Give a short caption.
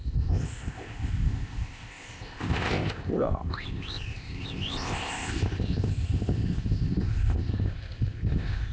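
Brushless electric motor of a Team Associated Apex2 Hoonitruck RC car whining, its pitch rising and falling over and over as the throttle is worked. Heavy wind rumble on the microphone runs underneath.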